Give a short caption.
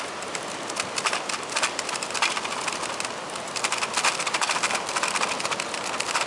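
Bicycle rolling over a wooden boardwalk: irregular clicks and rattles as it crosses the plank joints, over a steady hiss of tyres and air.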